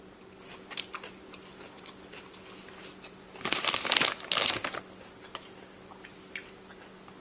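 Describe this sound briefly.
Close-miked chewing of crunchy raw food.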